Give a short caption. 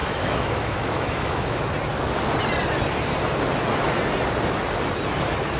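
A steady wash of surf-like water noise, with a low steady hum beneath it and a few faint short high chirps now and then.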